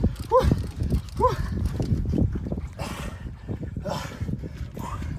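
A man gives two short, strained grunts about a second apart while hauling on a heavily bent fishing rod against a big fish, over a steady low rumble.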